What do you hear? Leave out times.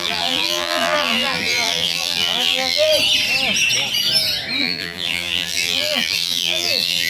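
Several caged oriental magpie-robins (kacer) singing at once in a contest, a dense, unbroken chorus of quick chirps and whistles, with people's voices murmuring underneath.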